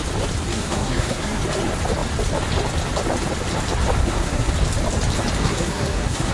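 Rain falling steadily onto a paved rooftop terrace: an even hiss with a low rumble underneath.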